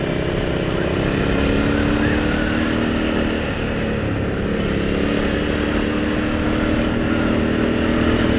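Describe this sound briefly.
Motorcycle engine heard from the rider's helmet camera over steady wind rush, its pitch rising and falling again and again as it accelerates and slows through the bends.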